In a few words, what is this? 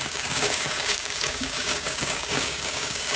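packaging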